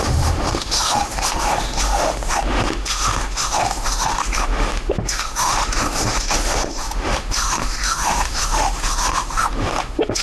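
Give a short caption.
Crushed ice being bitten and chewed, a dense run of crisp crunches with no break.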